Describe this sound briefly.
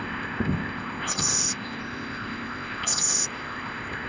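Jet airliner engines running steadily at idle.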